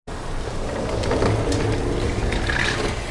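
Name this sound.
door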